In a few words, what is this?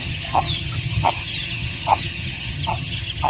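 chicken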